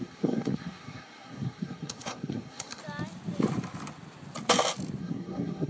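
Snow shovel blade scraping and knocking unevenly on a slushy asphalt driveway as a toddler pushes it, with a short, sharper scrape about four and a half seconds in. A small child's brief vocalisation comes about two and a half seconds in.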